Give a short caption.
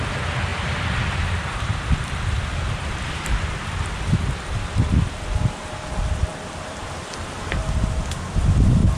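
Road traffic noise: a steady low rumble of vehicles on a nearby road.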